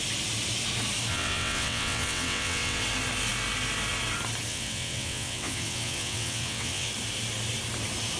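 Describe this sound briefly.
Play dough jar capping machine running: a steady hiss over a motor hum.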